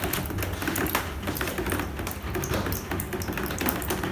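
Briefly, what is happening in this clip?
Rainwater leaking through an old roof skylight, dripping and splashing irregularly into plastic basins below: many quick, uneven drops.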